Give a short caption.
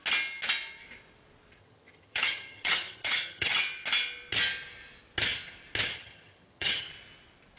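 Gunshots from a cowboy action shooting stage, fired in strings of quick shots with short pauses between, at steel targets that ring briefly after some hits.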